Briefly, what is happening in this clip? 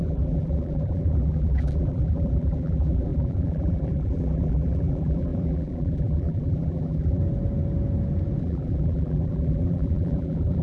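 Airliner cabin noise: a steady low rumble from the engines and airframe.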